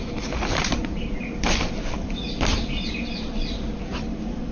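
A few short rustling swishes and one sharp tap about two and a half seconds in, from a hand and pen moving over a sheet of paper, with faint bird chirps in the background.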